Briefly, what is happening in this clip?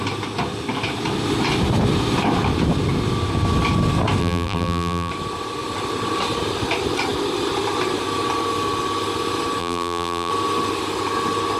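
Crawler excavator's diesel engine running with a steady hydraulic whine as the machine works and swings its upper body round on a lowbed trailer.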